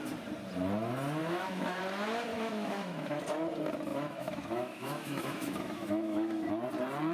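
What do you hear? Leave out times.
Off-road competition Suzuki Jimny's engine revving up and down over and over, its pitch rising and falling as the driver works the throttle through a trial section.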